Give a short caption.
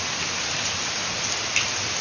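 Steady rain falling, an even hiss with scattered drops ticking on nearby surfaces.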